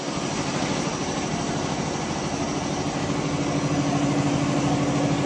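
Multi-head computerized embroidery machine stitching: a fast, steady mechanical clatter from its many needle heads, with a steady hum joining about one and a half seconds in.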